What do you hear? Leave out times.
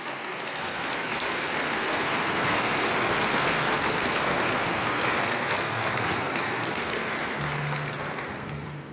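A large theatre audience applauding.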